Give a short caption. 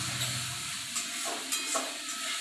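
Food frying with a steady sizzle in a steel kadai, while a metal spatula stirs it, scraping and clicking against the pan.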